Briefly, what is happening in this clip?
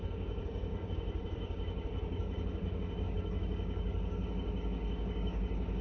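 Class 66 diesel locomotive crawling past along the platform.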